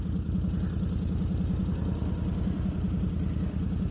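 Can-Am Renegade ATV engine idling steadily, with a fast, even pulsing.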